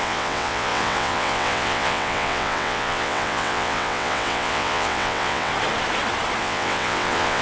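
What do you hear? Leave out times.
Heavy rain pouring steadily on the corrugated metal roof and walls of an open-sided stall, an even hiss throughout.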